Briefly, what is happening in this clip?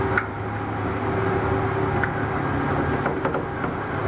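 JR West 201 series electric train running, heard from inside a motor car: traction motor and armature chopper tones over the rumble of wheels on rail.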